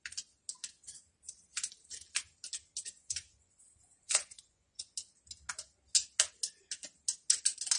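Small irregular clicks, taps and scratches of foam craft pieces being handled and worked by hand, scattered unevenly throughout.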